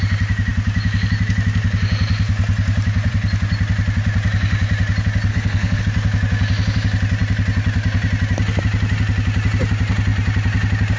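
Quad bike engine running steadily at low revs, an even, rapid pulsing with a faint steady whine above it.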